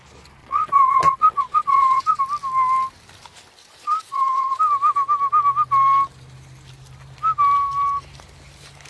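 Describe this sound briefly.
A person whistling close to the microphone in four short phrases of held notes broken by quick warbles; the last phrase starts with an upward swoop.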